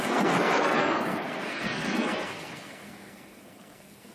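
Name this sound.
ocean waves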